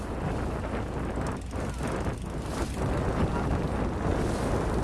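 Wind buffeting the microphone on a moving small riverboat, over the steady rumble of its engine and water rushing past the hull; the rumble grows a little louder about three seconds in.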